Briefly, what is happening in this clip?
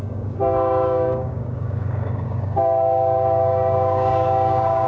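Multi-chime air horn of a BNSF freight train's lead diesel locomotive sounding the grade-crossing signal: a long blast, a short one.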